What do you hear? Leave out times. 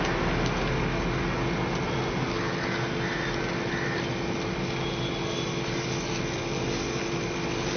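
Mango paniyaram batter frying in oil in the wells of a cast-iron paniyaram pan, a steady low sizzle over a constant background hum.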